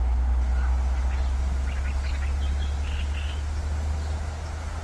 Vilkaviskis, Lithuania, lake
soundscape at the lake